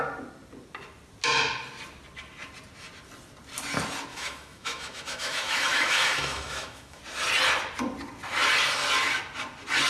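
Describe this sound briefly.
A white oak runner slid back and forth in the miter slot of a bandsaw table, wood rubbing in four strokes in the later part, as the runner is test-fitted to the slot.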